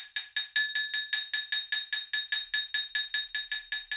Sound effects > Other
Glass applause 23
Tascam, wine-glass, XY